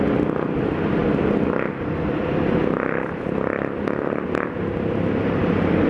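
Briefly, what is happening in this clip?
Yamaha XJ6 motorcycle's inline-four engine running at low city speed, heard from the saddle over wind rush, its note rising and easing with the throttle.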